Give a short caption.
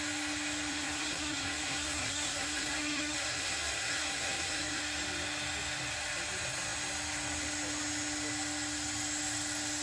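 CNC router spindle running at a steady high whine while the bit routes through a sheet as the gantry moves, with continuous cutting noise.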